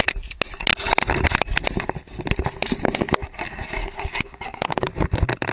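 Dense, irregular crackling and rustling with a low rumble: handling and wind noise on a camera mounted on a shotgun as the gun is swung.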